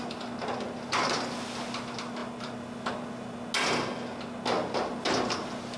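About half a dozen sharp metallic clicks and knocks at irregular intervals: a flat-blade screwdriver prying hinge pins up out of the steel door hinges of a Rittal TS8 enclosure.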